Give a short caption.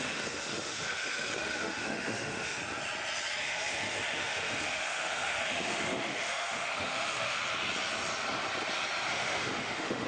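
Airbus A340-600 on final approach to land, its four Rolls-Royce Trent 500 turbofans giving a steady jet engine noise at approach power.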